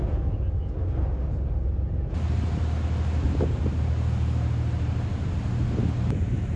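Tour boat's engines running with a steady low drone. About two seconds in the sound cuts from inside the cabin to the open stern deck, where the drone is joined by wind buffeting the microphone and the rushing of the churning wake.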